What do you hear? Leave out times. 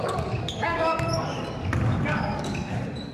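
Live basketball game sounds echoing in a large gym: a ball bouncing on the hardwood floor and players' footsteps, with voices calling out.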